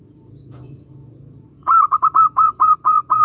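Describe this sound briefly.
Bird calls.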